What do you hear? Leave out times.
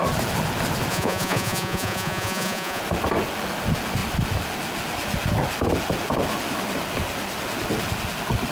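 Pieces of wood lath being handled, with irregular wooden knocks and clatter and a short scraping rub early on.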